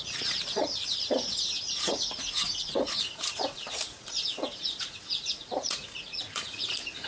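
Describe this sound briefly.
A machete chopping and slicing into fresh bamboo shoots, trimming off the husks and base in quick, irregular strokes.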